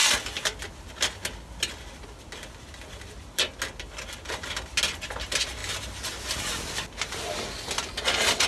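Thin metal parts of a stovepipe roof protector clicking and clinking as they are slotted together by hand: irregular sharp clicks, the loudest near the start and about three and a half seconds in.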